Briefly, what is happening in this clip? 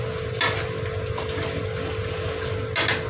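Metal spatula clinking against a wok as vegetables are stirred.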